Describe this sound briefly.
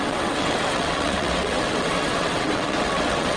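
Helicopter in flight heard from inside the cabin: a steady rapid rotor beat over engine noise.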